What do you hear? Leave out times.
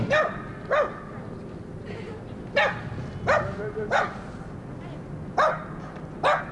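A dog barking repeatedly.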